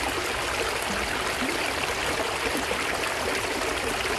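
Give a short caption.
Waterfall and river water running, a steady even splashing hiss with little deep rumble and no change in level.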